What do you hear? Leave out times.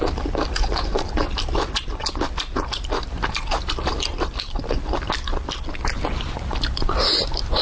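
Close-miked chewing of soft, glazed braised pork belly: a steady run of wet mouth clicks and smacks, with a few louder bites and slurps now and then.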